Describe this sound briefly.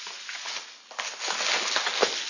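Crinkling and rustling of packaging as a cardboard shipping box is opened and a foil bubble-insulation liner is lifted out, with a few small clicks and taps of the cardboard flaps.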